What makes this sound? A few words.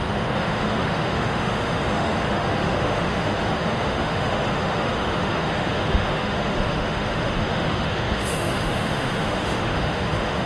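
ambient noise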